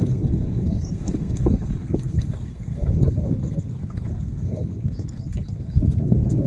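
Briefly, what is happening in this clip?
Lake water lapping and sloshing against shoreline rocks, mixed with wind rumbling on the microphone; an uneven, mostly low-pitched wash of sound with no voices.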